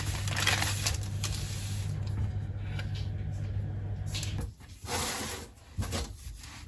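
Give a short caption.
Baking parchment paper rustling and crinkling as it is handled, in irregular bursts.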